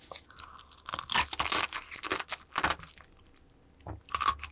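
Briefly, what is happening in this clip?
Close-miked eating of marinated raw crab with rice: crunching and chewing made of many quick wet clicks.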